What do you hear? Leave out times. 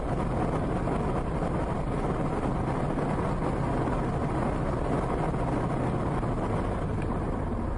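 Steady road, tyre and engine noise of a car driving at speed, picked up inside the cabin by a dashcam, with wind noise on the microphone.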